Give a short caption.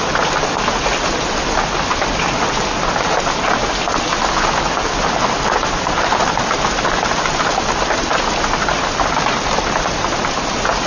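Steady rain pattering on window glass: an even hiss of rain dotted with many small, irregular drop taps.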